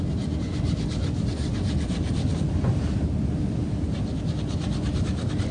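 Foam paint brush rubbing diluted paint into a soaking-wet bandana: faint, quick, repeated scrubbing strokes, with a short pause about two and a half seconds in.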